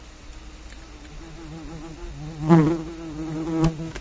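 A flying insect buzzing close past the microphone, its low drone wavering and swelling loudest a little past the middle. A sharp click just before the end.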